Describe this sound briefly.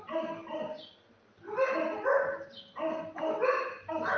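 Several dogs barking over and over in a shelter kennel, a near-continuous run of short barks with only brief pauses.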